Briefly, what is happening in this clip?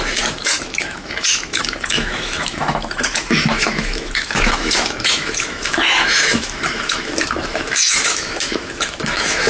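Close-miked eating sounds: wet chewing, lip smacking and finger sucking as goat curry and rice are eaten by hand, with many short sharp clicks and light taps on steel plates.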